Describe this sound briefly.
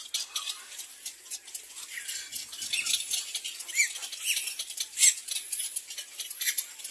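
Little black cormorant chicks begging for food: a stream of short, high, squeaky cries and chirps in quick succession, with brief lulls.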